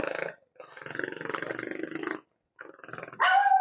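A dog growling in two long rough growls, then a sharp bark near the end.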